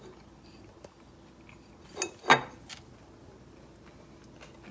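A metal fork clinks twice against a ceramic plate about two seconds in. Near the end a person hums a short 'mmm' that falls in pitch as it ends.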